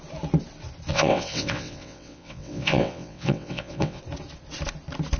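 Small clicks and knocks of a screwdriver and metal parts being handled while an M3 bolt is unscrewed from an aluminium loader block. Two louder knocks come about a second and a half and two and a half seconds in.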